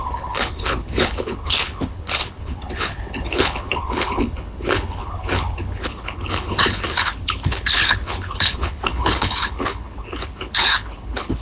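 Close-up chewing with many sharp, irregular crunches of crisp raw water spinach (morning glory) stems.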